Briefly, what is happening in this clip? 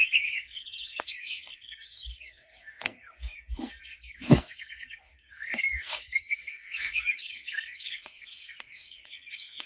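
Small songbirds chirping and singing in three long stretches, with scattered sharp clicks and a few low knocks in between.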